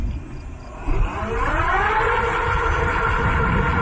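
Electric fat-tire bike's 48V 500W rear hub motor whining under power. About a second in it rises in pitch as the bike speeds up, then holds a steady pitch. Wind rumbles on the microphone throughout, loudest in a brief gust as the whine begins.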